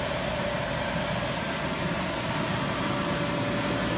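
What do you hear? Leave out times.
Electric blower fan of an inflatable bounce house running steadily, a constant hum over a rushing of air.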